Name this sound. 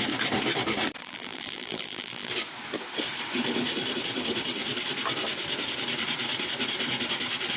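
digging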